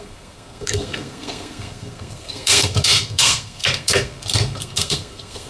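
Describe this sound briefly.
Sharp plastic clicks from hands working DIN-rail circuit breakers and their wiring in an electrical control panel.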